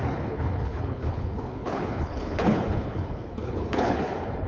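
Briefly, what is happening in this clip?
Squash ball being struck back and forth in a rally.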